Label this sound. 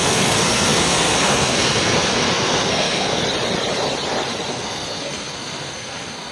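waterfall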